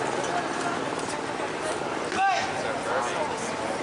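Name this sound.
karate strike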